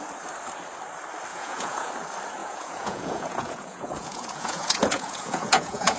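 Wind and waves on open water, with wind buffeting the body camera's microphone. A few sharp knocks come in the last few seconds.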